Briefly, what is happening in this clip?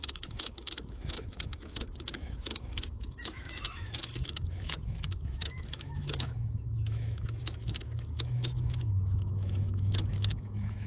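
Ratchet strap buckle being cranked, a long run of rapid, sharp metallic clicks as the strap is tightened to winch a heavy electric tricycle up onto a bumper-mounted bike rack.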